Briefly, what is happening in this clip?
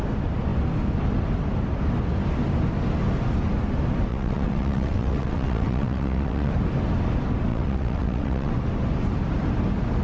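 Steady wind noise on the microphone at a ferry's deck rail, over the low, even rumble of the ship under way.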